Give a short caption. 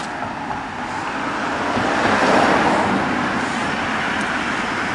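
Road traffic passing by.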